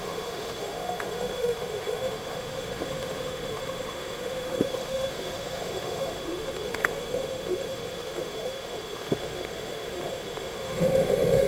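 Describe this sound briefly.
Underwater sound of a scuba diver breathing.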